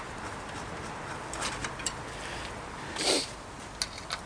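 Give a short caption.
Light clicks and taps of bicycle parts being handled with a gloved hand.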